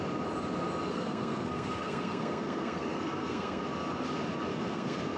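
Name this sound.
machinery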